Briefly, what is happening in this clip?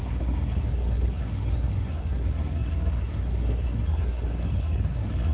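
Helicopter in flight: the steady, loud low drone of the rotor and engine, with faint steady higher whining tones above it.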